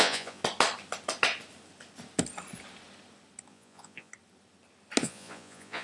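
A quick run of clicks and taps on a laptop close to its built-in microphone, then a few scattered single taps.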